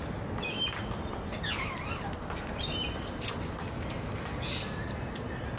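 Wild birds at a seed feeder: a few short, high chirps and squeaks, some sweeping in pitch, among scattered sharp clicks and rustles.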